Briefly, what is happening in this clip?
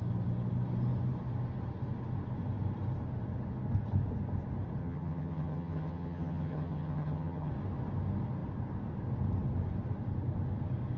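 A car driving: steady engine and tyre rumble, with the engine note shifting up and down a few times as the speed changes.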